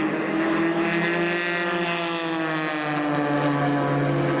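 Twin-turbo V6 of a Ford GT GTE race car and the engine of a Ferrari GTE race car running hard under acceleration as they pass one behind the other and pull away. The engine note is continuous, its pitch rising slightly and then easing off as the cars go by.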